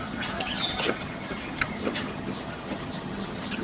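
Steady high-pitched insect chirring in the background, with a few faint short chirps and scattered small clicks.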